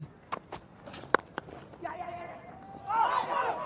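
Low cricket-ground ambience broken by a few sharp clicks, one clearly louder about a second in. Near the end come distant voices calling out.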